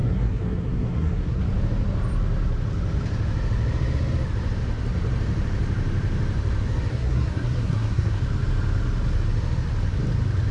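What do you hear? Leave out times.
Motorcycle engine running steadily at low speed while the bike creeps through slow traffic, with surrounding traffic noise. The sound is a constant low engine note with no revving.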